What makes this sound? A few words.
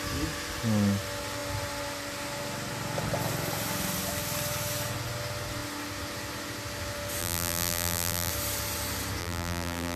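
pouring water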